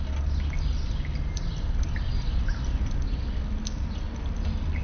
Maribor, Nova vas, car park - dripping water
car park in a bad shape, water seeps through the ceiling
(SD702 DPA4060)
Maribor, Slovenia